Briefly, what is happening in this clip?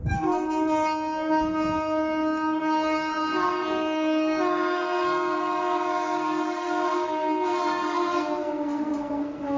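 Horn of an Indian Railways WAP-class electric locomotive.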